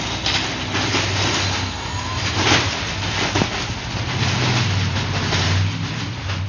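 Clear plastic wrapping crinkling and rustling as a packaged fishing rod is handled, with irregular sharper crackles, over a low steady hum.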